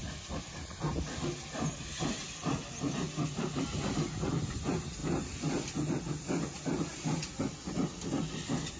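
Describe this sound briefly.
Two steam tank locomotives, GWR No. 813 and a black tank engine, double-heading a passenger train and working hard. Their rapid, overlapping exhaust beats are loud and steady as they pass.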